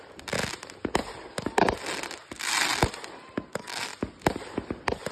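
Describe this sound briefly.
Consumer aerial fireworks bursting in quick succession: loud bangs from the shells, with crackling between them.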